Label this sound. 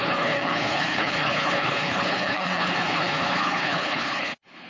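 machinery engine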